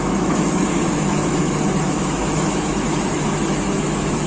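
JCB backhoe loader's diesel engine running steadily as it levels the ground.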